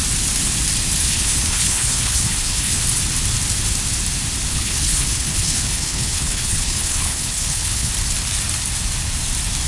river Oder floodplain, Kienitz / Letschin - wind in dry reed
river Oder floodplain, wind in dry reed
(Sony PCM D50, DPA4060)
Letschin, Germany